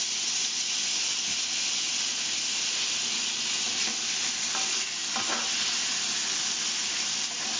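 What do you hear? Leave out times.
T-bone steak sizzling steadily as it sears in avocado oil in a hot cast iron skillet, a continuous high frying hiss. A few light clicks and pops stand out here and there.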